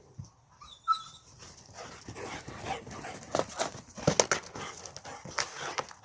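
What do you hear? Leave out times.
Kyrgyz taigan sighthounds moving about on grass and paving slabs, with irregular footfalls and scuffs.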